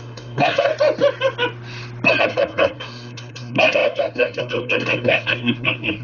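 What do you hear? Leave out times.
Hearty laughter in four bursts of quick 'ha-ha' pulses, each burst falling in pitch.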